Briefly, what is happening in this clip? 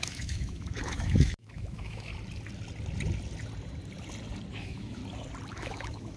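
Seawater sloshing and gurgling around a woven basket of fish dipped into shallow water.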